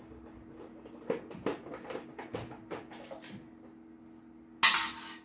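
Hands working on the plastic housing of a CNY portable embroidery machine while taking it apart: a run of small clicks and knocks, then a short, loud rasping clatter near the end, over a steady low hum.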